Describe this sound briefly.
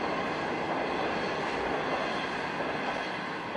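Train passing on an elevated track, a steady rush of wheel and rail noise that slowly fades.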